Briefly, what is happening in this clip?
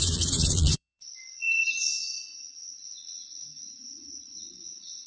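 Rattlesnake shaking its tail rattle.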